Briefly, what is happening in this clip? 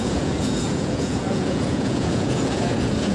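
Goods train of rail tank wagons rolling past on the track, a steady low rumble.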